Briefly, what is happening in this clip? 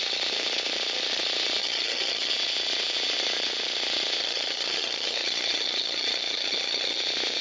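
Lego Technic four-legged walking robot's electric motor and plastic gear train whirring steadily as it drives the legs.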